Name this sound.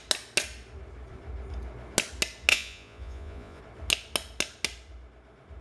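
metal tapping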